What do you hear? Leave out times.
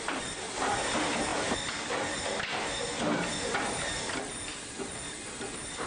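Braher Medoc band saw running and cutting through fish: a steady hiss of the blade with many clicks and knocks.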